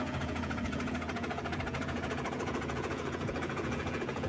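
Small helicopter running on the pad with its engine and main rotor turning: a steady low drone with a fast, even chop from the rotor blades.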